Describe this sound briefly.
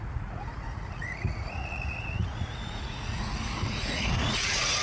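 Wind rumbling on the microphone.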